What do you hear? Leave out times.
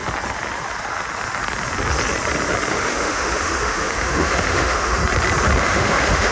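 Electric dirt bike being ridden.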